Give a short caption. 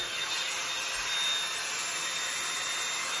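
Bed Head Blow Out Freak hot-air volume drying brush running: a steady rush of blown air with a thin, high motor whine.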